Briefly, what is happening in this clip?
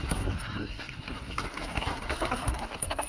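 Mountain bike rattling down a rocky trail: tyres crunching over rock and loose gravel, with many quick knocks and clatters from the bike, over a steady low rumble of wind on the camera microphone.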